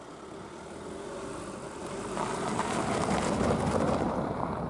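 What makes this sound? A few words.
car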